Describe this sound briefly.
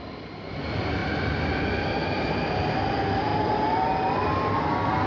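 Alstom Metropolis C751C metro train pulling away.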